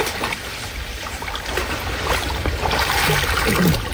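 Shallow water sloshing and trickling as people wade and work a fishing net, with a few faint voices in the last second.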